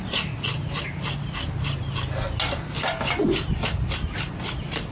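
A knife blade scraping the skin of a raw pork leg in quick, even strokes, about four a second, to clean off hair and dirt. A brief falling squeak-like sound comes about three seconds in.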